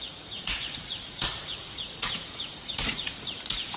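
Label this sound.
chopping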